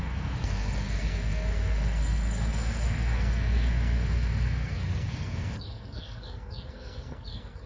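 A steady, loud rumbling noise that cuts off suddenly about five and a half seconds in, followed by small birds chirping repeatedly, a few short high chirps a second.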